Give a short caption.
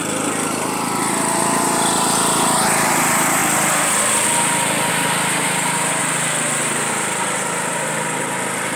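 John Deere riding lawn mower engine running hard under load.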